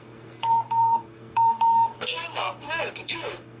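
Wouxun KG-816 VHF handheld radio beeping as it is switched back on: four short beeps at one pitch, in two pairs, starting about half a second in. A brief voice follows.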